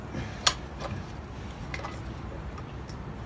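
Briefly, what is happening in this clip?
Metal clinks as a steel bearing-driver disc is set into the balance shaft bearing bore of a 4G63T cast-iron engine block.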